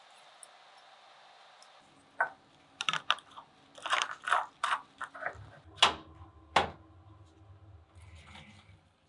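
Close handling sounds of lab glass and plastic. Two seconds of faint hiss, then a run of crackly clicks and scrapes as a plastic screw cap is twisted on a glass bottle. Then a low hum with two sharp clicks.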